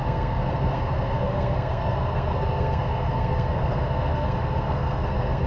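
Semi truck's diesel engine running, heard from inside the cab as a steady low rumble.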